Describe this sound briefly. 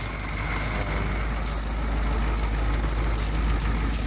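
Diesel V8 of a 1994 Ford E350 box truck idling steadily, with light crackles of footsteps on dry leaf litter.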